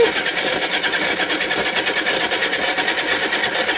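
Small electric pottery wheel running, its motor whirring with a fast, even rattle as it spins a paint-covered vinyl record.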